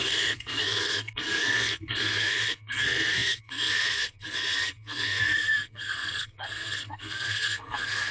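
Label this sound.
barn owl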